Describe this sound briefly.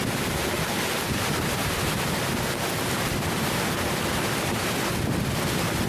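Strong thunderstorm gust-front wind with driving rain, the gusts buffeting the microphone in rough, uneven blasts.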